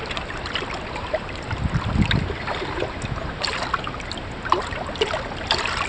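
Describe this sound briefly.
Shallow stream water trickling and splashing over rocks, a steady crackling wash.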